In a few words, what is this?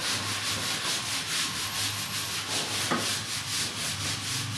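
whiteboard eraser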